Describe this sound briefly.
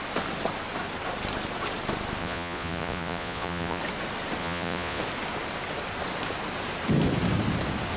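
Heavy rain falling steadily.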